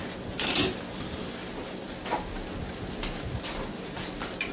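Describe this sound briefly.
An egg frying in a Copper Chef square pan with a ceramic nonstick coating, sizzling steadily with small crackles and pops.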